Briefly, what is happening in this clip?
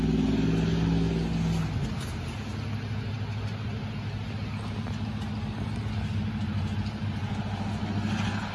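A truck's engine driving past on a nearby street.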